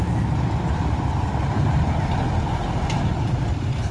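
A coach bus's engine runs with a steady low rumble as the bus creeps across a steel ferry ramp onto the ferry, with motorcycle engines running close by.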